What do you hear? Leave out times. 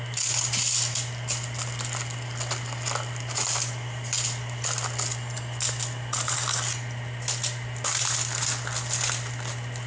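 Crinkling and rustling of an MRE cracker pouch being opened and handled, in irregular bursts, over a steady low hum.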